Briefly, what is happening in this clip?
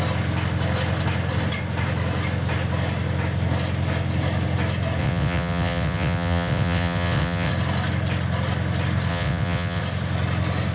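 A heavy machinery engine running steadily at an unchanging speed: a deep, even drone with a rough, noisy edge.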